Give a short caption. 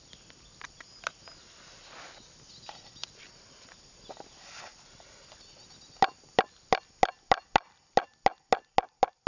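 Wooden pestle pounding lemongrass and galangal on a wooden cutting board to bruise them.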